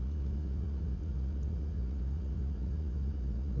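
A steady low machine hum with an even throbbing pulse about three times a second: background noise from around the house.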